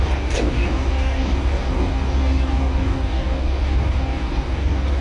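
Steady low machinery rumble with a faint steady hum, the ship's running machinery heard from inside the scrubber tower, with one brief sharp sound about half a second in.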